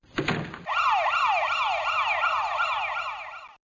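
Police siren in a fast yelp, its pitch sweeping up and down about three times a second, after a short blast about half a second in; it fades out near the end.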